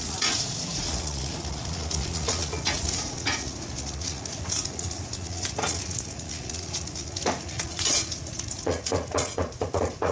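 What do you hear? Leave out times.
Kokoreç (lamb intestines) sizzling on a flat steel griddle, with a spatula scraping and tongs clicking.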